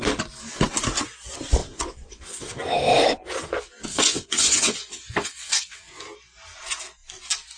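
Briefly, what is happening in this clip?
Cardboard shipping box being opened: packing tape tearing, cardboard flaps scraping and bubble wrap crinkling, in irregular crackles and rustles.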